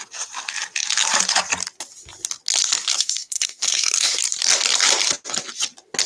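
Plastic wrapper of a 2020 Bowman baseball card pack crinkling as it is pulled from the box and torn open, stopping suddenly near the end.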